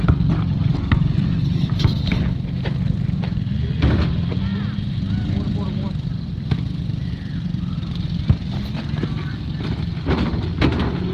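Small engines of ATVs or three-wheelers running out in a field, a steady drone whose pitch wavers a little, with a few sharp knocks scattered through it.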